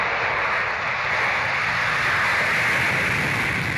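Jet engines of a Tu-22M3 long-range bomber at takeoff power during its takeoff run: a steady, even noise with no rise or fall.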